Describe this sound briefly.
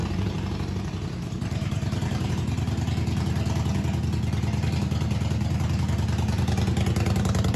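Indian Scout Bobber's V-twin engine idling steadily through a Freedom Performance Radical Radius exhaust. The exhaust note is deep and tight, with no revving.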